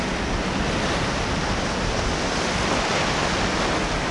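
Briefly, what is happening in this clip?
Waves and surf breaking, with wind rushing over the microphone in a steady, dense wash of water noise.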